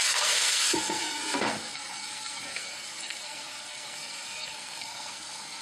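Cauliflower and potatoes sizzling in oil in a frying pan as they are stirred. About a second in the sizzle drops and a glass lid clanks onto the pan, and the frying goes on as a softer steady hiss under the lid.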